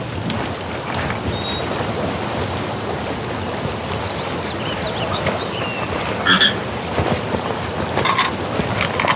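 Steady rushing water of a waterfall, with scattered small clicks, and a frog croaking.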